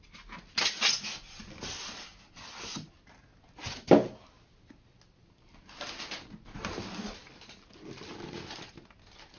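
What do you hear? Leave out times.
Cardboard box flaps being opened and handled: bouts of cardboard scraping and rubbing.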